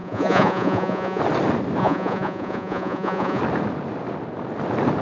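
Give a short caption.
Wind rushing over the microphone of a camera mounted outside a moving car, with road noise beneath.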